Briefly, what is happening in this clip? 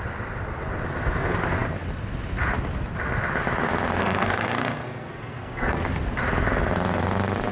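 Scania 4-series truck engines pulling hard in long, loud surges, the sound dropping away briefly between pulls as the gears are changed, with a few sharp cracks.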